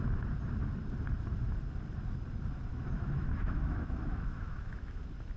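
Wind buffeting the camera's microphone: an uneven low rumble that swells and eases, with a fainter hiss above it.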